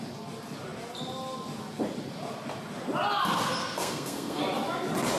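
Dodgeballs thudding against the floor several times, once about one and a half seconds in and again in a cluster in the second half, among players' shouts, echoing in a large sports hall.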